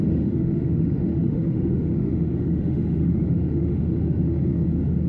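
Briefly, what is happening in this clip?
Steady cabin roar of a Boeing 737-800's CFM56-7B turbofan engines and airflow, heard from a window seat over the wing as the jet climbs out.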